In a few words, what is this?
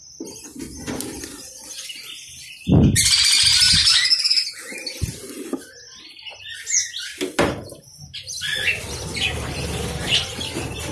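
budgerigar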